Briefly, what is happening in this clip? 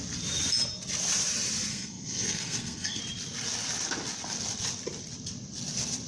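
Clear plastic wrapping bag crinkling and rustling in irregular bursts as hands pull it off a dial scale.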